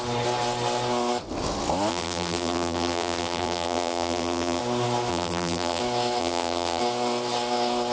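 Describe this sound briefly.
Gas leaf blower running at full throttle, a steady engine note over rushing air.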